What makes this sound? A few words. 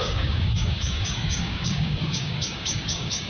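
insects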